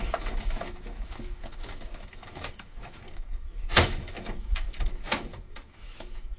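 Scattered clicks and knocks of hands handling wiring and parts under a car's dashboard, with the sharpest click about four seconds in, over a steady low hum.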